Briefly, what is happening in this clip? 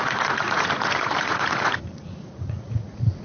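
Audience applauding.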